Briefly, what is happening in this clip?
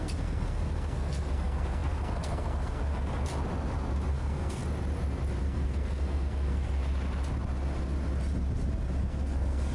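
Steady low rumble of a vehicle in motion, heard from inside it, with a few scattered clicks and rattles.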